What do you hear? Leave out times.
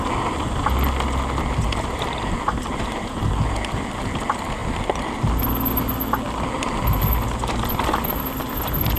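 Mountain bike riding over a rough dirt trail: steady tyre and wind noise with many small clicks and rattles from the bike over the bumps.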